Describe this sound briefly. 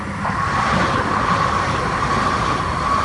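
Two electric passenger trains passing through stations at speed, one after the other. The first runs by with a rushing rumble and a steady high whine and is cut off suddenly.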